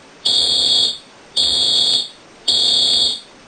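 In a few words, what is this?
fire alarm horn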